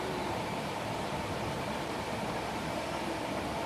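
Steady noise of large ventilation fans running.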